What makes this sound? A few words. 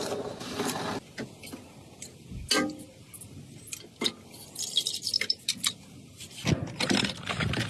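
kitchen utensils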